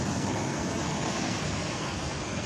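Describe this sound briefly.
Steady rushing noise of surf, even and unbroken with no rhythm or tones.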